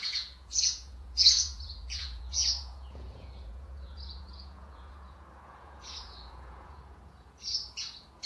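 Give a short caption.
House sparrows chirping.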